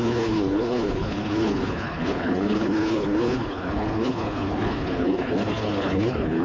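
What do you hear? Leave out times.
Yamaha YZ250 two-stroke motocross engine, heard from on board, revving up and down over and over as it is ridden around the track, the pitch swinging with each throttle opening and chop.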